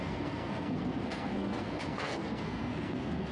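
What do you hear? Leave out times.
Running noise heard inside a 12-series passenger coach on the move: a steady rumble of wheels on rail with a few sharper clacks over rail joints, and beneath it the steady drone of the Suhafu 12 coach's diesel generator engine.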